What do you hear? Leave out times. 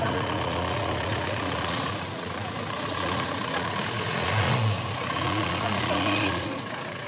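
Crowd chatter on a busy street.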